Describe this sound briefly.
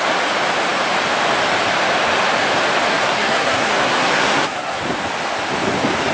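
Ocean surf breaking and washing in a steady roar of white noise, with gusts of wind rumbling on the microphone.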